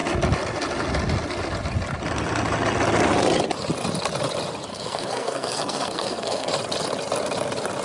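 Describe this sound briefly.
Small electric drive motor of a radio-controlled model car whirring as it drives, with its tyres rolling over dirt and gravel. The sound changes abruptly several times where shots are cut together.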